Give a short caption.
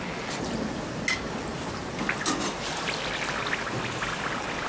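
Hot oil sizzling and crackling on a griddle as a hotteok is pressed flat with a metal press, with a few sharp clicks scattered through it.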